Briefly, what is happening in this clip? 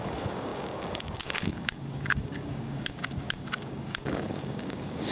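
Dry brushwood twigs and branches snapping and crackling.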